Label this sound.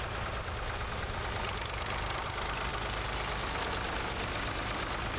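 tractor engine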